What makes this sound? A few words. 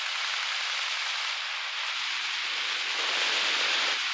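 machine gun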